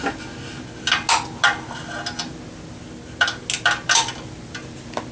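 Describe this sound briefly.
Metal exhaust pipe and bracket hardware and hand tools clinking and clattering in irregular short bursts as the pipe is moved and test-fitted.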